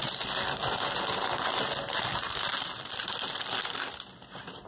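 Clear plastic protective film on a diamond painting canvas crinkling and rustling as it is lifted and smoothed down by hand. The rustling dies away about four seconds in, and a single click follows near the end.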